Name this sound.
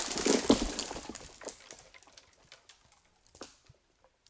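footsteps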